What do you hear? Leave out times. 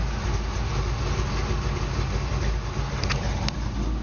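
Car engine idling steadily, a constant deep low rumble.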